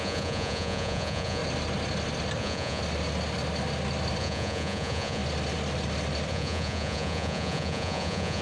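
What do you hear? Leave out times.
Diesel engine of construction machinery running steadily.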